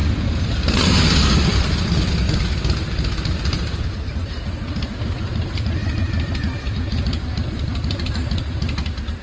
A sunny Saturday in October; People on café terraces, kids playing and one loud motorcycle.
Binaural recording.